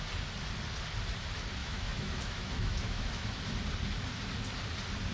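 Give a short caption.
Thunderstorm: steady rain with thunder rumbling low beneath it, and scattered drop ticks.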